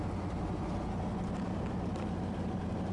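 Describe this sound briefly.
1986 Chevy K-10 pickup's small-block V8 running at a steady low drone while cruising in overdrive, mixed with road noise, heard from inside the cab.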